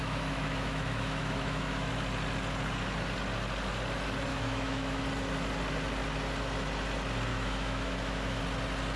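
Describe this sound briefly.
Ford 5610 tractor's four-cylinder diesel engine running steadily at an even speed.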